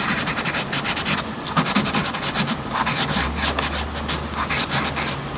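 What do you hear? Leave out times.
Pencil crayon scratching across sketchbook paper in quick, close strokes.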